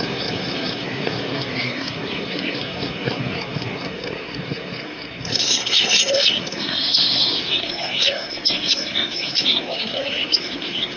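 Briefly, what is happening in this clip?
Small songbirds singing: runs of high chirps and a few quick trills over a soft outdoor background.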